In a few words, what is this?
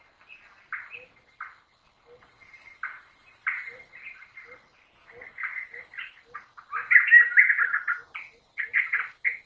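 birds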